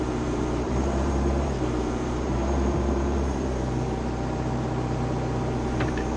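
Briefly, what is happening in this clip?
Machine engine running a 600 mm hydraulic auger drilling post holes, its note shifting up and down in steps.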